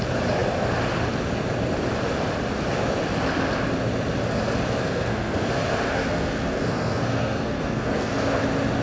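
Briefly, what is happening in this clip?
Low, steady drone of the cruise ship Norwegian Pearl's machinery as the ship passes close by, mixed with water lapping and wind buffeting the microphone.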